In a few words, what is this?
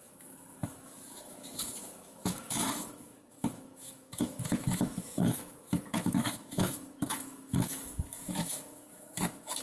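snow shovel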